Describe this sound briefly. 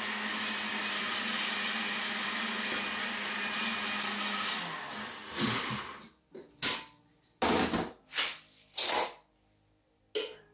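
Countertop blender running steadily, blending black-eyed beans and peppers with a little water into moi moi batter.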